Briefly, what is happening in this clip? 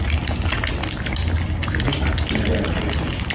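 A litter of French bulldog puppies eating wet raw food from a shared bowl: a continuous mass of smacking, lapping and chewing clicks over a low steady hum.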